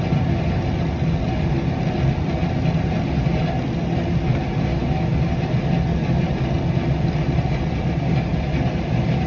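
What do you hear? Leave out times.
A steady, unchanging low mechanical hum with a few faint held tones above it.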